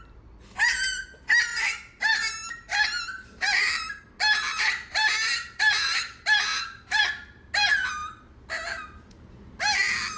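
Chihuahua puppy yelping over and over in short, high-pitched, honk-like calls, about one and a half a second, with a couple of brief pauses.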